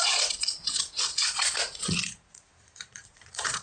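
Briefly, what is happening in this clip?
Clear plastic wrapping and protective film being peeled off a soundbar's glossy plastic body, crinkling and crackling.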